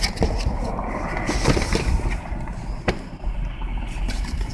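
A few sharp knocks and clicks of a hand-held phone being handled and shifted, over a low steady rumble inside a pickup's cabin.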